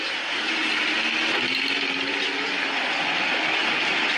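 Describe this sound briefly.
Engine and exhaust of a Lamborghini Aventador replica running steadily as the car rolls slowly.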